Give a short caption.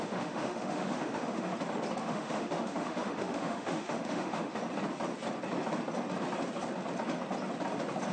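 Three-stamp mill running, its stamps dropping one after another to crush ore in the mortar box: a loud, continuous clatter of heavy metal impacts.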